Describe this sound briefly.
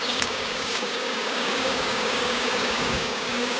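Many honeybees buzzing together in a steady, even hum, from a colony that the beekeeper thinks is probably gearing up to swarm.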